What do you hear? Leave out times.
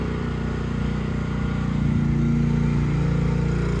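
2023 AGT H12 mini excavator's Briggs & Stratton 420cc single-cylinder gas engine running steadily, its note swelling and dropping back in stretches as the boom, arm and bucket are worked hydraulically.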